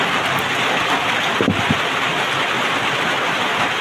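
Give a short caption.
Scattered light clinks and taps of a spoon and bowls at a meal over a steady, even hiss.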